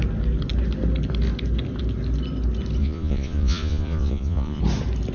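A cat with its head in its bowl, making quick, irregular wet clicks and smacks with its mouth, over a steady low hum.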